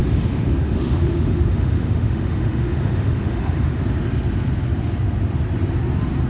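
A steady low rumble of outdoor background noise with no sudden sounds standing out.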